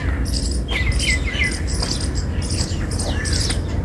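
Small birds chirping in quick, high, short notes, many overlapping, over a low steady rumble.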